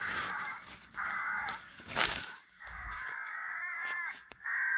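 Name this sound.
crow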